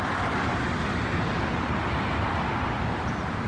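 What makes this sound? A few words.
airplane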